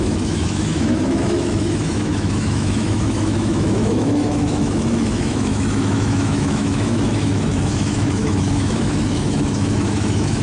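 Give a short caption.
Open-wheel race car engine idling steadily.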